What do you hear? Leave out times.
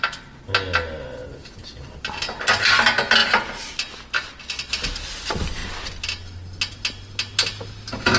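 Hand ratchet wrench on an extension working an exhaust downpipe flange nut.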